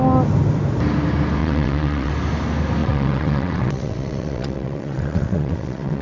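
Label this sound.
car interior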